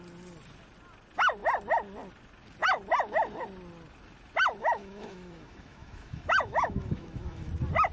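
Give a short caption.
A dog barking over and over.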